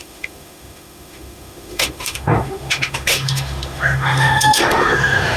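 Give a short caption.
Scattered clicks and knocks of small items being picked up and set down on a wooden workbench.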